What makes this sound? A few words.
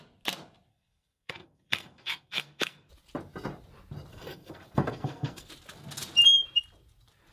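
rebar bender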